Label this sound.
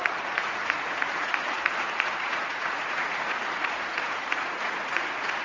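applause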